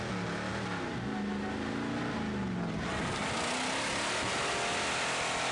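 Pickup truck engine revving up and down as the truck works through soft mud. A steady rushing hiss joins it from about three seconds in.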